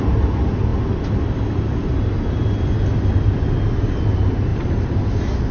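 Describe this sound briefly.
Steady low rumble of engine and airflow noise inside the cabin of a Boeing 737 MAX 9 descending on approach.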